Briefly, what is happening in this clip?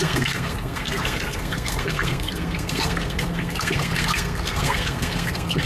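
Fisher & Paykel Washsmart WA8560G1 top-loading washing machine agitating a load of dark clothes: water sloshing and splashing irregularly in the full tub over a steady low hum.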